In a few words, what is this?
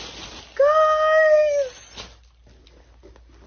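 woman's voice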